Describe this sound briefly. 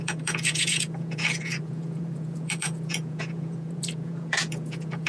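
A kitchen utensil clinking and knocking against a ceramic mixing bowl as cake batter is mixed: irregular sharp taps, over a steady low hum.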